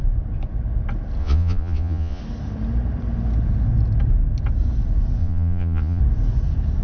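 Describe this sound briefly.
Snow plow truck's engine running and the cab rumbling while it plows snow, heard from inside the cab, with scattered clicks and knocks.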